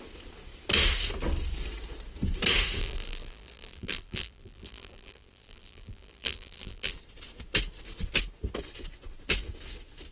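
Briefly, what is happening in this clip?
Pneumatic staple gun firing staples through the kraft-paper facing of fiberglass insulation batts into wooden studs.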